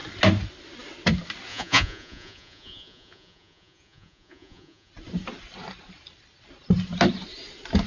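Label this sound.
footsteps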